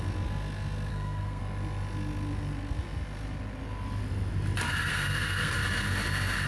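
Straight-knife fabric cutting machine running, its electric motor giving a steady low hum as the reciprocating blade cuts through a stack of fabric layers. About four and a half seconds in, a loud hissing noise rises over it for about two seconds and then cuts off.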